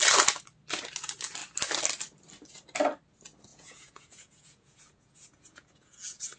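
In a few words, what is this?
booster pack wrapper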